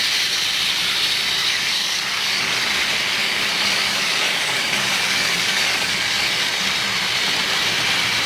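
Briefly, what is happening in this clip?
Battery-powered plastic toy trains running on plastic track: a steady high whir of the small gear motors with wheel and track rattle.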